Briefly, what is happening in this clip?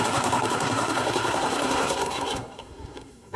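Electric sewing machine with a walking foot stitching through the many layers of a quilted hot pad.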